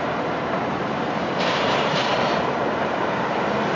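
Studebaker pickup being unloaded down the steel ramps of a car-carrier trailer: a steady mechanical vehicle rumble, with two short hisses about a second and a half and two seconds in.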